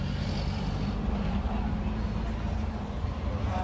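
Car engine idling steadily, a low even hum heard from inside the cabin.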